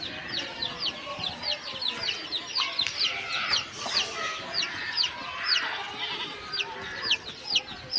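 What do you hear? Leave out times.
A rooster and hen clucking.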